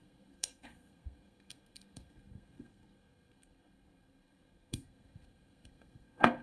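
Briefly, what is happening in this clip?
Plastic Lego bricks clicking as pieces are handled and pressed together by hand, in scattered sharp clicks.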